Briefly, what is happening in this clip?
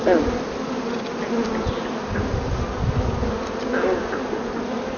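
Honey bee swarm buzzing: a steady, dense hum from the wingbeats of many bees clustered together.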